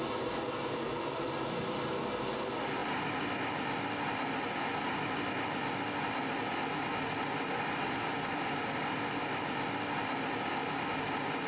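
Kiln firing at high temperature: a steady rushing roar that changes in tone about two and a half seconds in.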